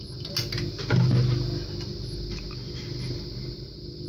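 A large slot-machine circuit board being handled and lifted on a wooden tabletop: a light click about half a second in, then a couple of dull knocks just after a second, over a faint steady hum.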